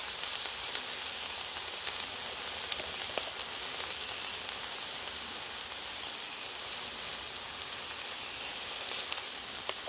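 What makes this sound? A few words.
frying patty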